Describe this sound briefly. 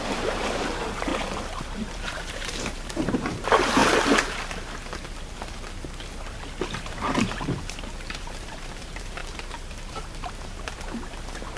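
Lake water splashing as a canoe is pushed off and waded out.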